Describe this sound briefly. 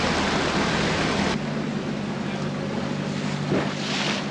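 Small outboard motor of a dinghy running steadily under way, with wind noise on the microphone and water rushing past the hull. The engine hum shifts abruptly a few times.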